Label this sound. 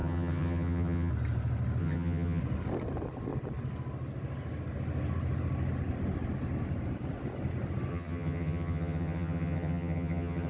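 train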